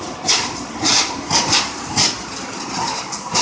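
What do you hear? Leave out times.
Two-car Breda LRV2/LRV3 light rail train rolling slowly past, its wheels knocking irregularly on the track over a steady hum.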